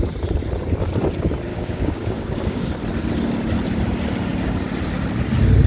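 Cars driving across a level crossing on a wet road, their tyres hissing on the wet pavement, with wind buffeting the microphone. About five seconds in, a louder steady engine hum from a nearby vehicle comes up.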